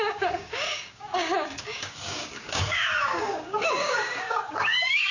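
Hard laughter from people: choppy bursts of laughing, then long high squeals that slide down in pitch.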